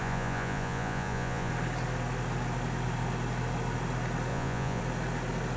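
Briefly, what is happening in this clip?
Steady low hum under an even background hiss.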